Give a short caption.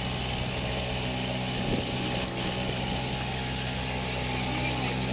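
Boat engine running at a steady, even pace with a constant low hum, under the hiss of wind and water.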